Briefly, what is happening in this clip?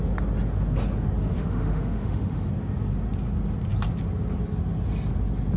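Steady low mechanical hum, with a few faint clicks on top.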